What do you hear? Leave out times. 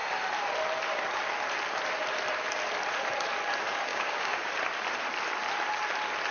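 Large audience clapping steadily in a standing ovation.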